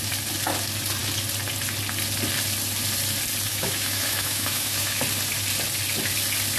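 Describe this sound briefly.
Chicken pieces sizzling steadily in hot oil in a frying pan with garlic and ginger, stirred and scraped with a wooden spatula.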